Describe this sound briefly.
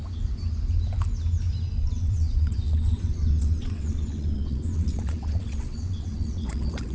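Nature ambience.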